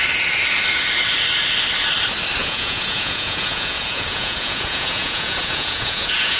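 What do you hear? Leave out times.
CNC plasma cutter torch cutting through 3 mm steel plate.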